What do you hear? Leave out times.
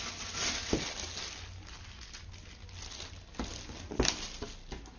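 Plastic packaging bags crinkling and rustling as parts are lifted out of a cardboard box, with a couple of sharp knocks.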